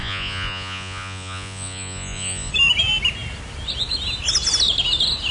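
Several birds singing and chirping over a steady low background noise, with a louder run of quick high chirps toward the end.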